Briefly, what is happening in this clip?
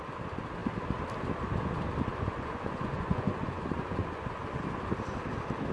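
Steady rushing air noise with a faint steady hum, unbroken throughout.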